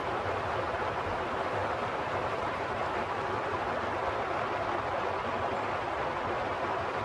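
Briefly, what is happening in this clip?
Steady rushing of running water, an even, unbroken wash of sound.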